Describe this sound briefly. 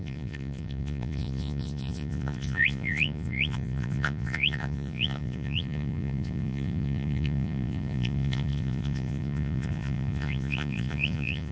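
Dog crunching dry kibble from a steel bowl, a scatter of small crisp crunches over a low steady background.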